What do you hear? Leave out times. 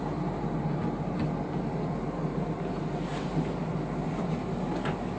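Steady low machinery hum.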